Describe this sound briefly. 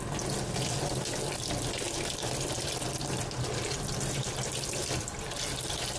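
Cold water running steadily from a kitchen faucet, splashing over an etched aluminum enclosure and into a plastic tub of rinse water, washing off ferric chloride etchant.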